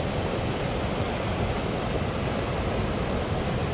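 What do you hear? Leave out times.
Steady rushing of a wide river waterfall, white water pouring over broad stepped rock ledges, loud and unchanging throughout.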